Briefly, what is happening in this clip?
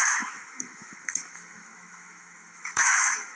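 Sharp cracks of wooden baseball bats hitting pitched balls.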